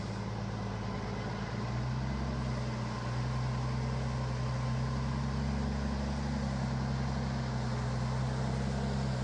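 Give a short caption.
Heavy truck engine running, its pitch sagging and picking back up several times as the revs change.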